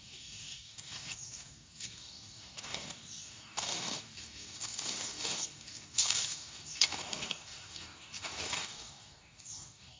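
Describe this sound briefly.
Long-handled hoe scraping and scratching through dry, loose soil in irregular strokes, with a few sharper scrapes.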